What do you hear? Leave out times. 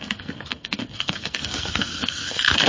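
Water lapping and trickling, a steady patter of many small splashes and drips.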